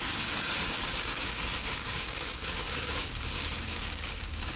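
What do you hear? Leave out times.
Bagged ice being emptied into a soft cooler.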